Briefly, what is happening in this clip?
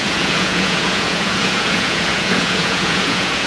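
A steady, even hiss that does not change.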